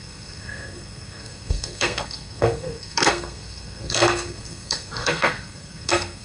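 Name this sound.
plastic fitting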